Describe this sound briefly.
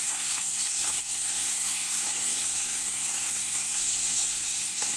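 Sliced onions with chopped garlic and green chilli sizzling steadily in hot oil in a non-stick kadai, with light stirring strokes of a wooden spatula.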